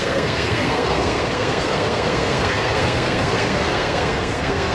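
Intermodal freight train of truck trailers and containers on flatcars passing close by: a loud, steady rumble of steel wheels rolling on the rails.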